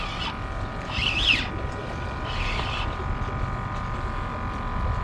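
A bird calling, three short rising-and-falling chirps about a second and a half apart, over a steady faint hum and low water and wind noise.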